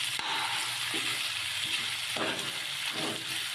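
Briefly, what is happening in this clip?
Ground pork and string beans sizzling steadily in a metal frying pan while a spatula stirs them, scraping against the pan in many short strokes.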